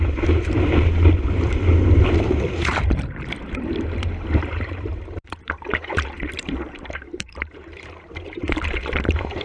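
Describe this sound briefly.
Whitewater rushing and splashing around a surfboard with the microphone at water level.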